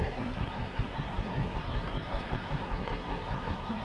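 Small boat's engine running steadily under way, with a constant low rumble and a faint steady hum, mixed with wind on the microphone and water rushing past the hull.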